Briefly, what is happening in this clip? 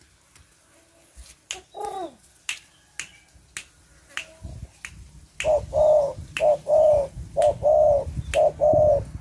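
A young spotted dove calling.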